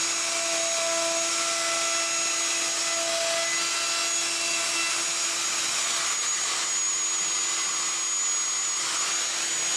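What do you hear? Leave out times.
Festool plunge router with a half-inch roundover bit running at full speed, cutting around the edge of a drawer-handle cutout, with a steady high whine. A shop vacuum runs underneath it, holding the workpiece down on a vacuum box.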